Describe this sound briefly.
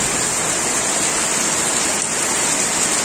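Steady rain falling on leaves and ground, an even hiss.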